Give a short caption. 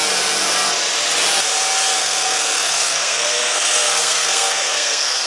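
Angle grinder grinding the steel of the Jeep's body-tub wheel well: a steady grinding hiss with a motor whine that wavers as it is pressed into the metal.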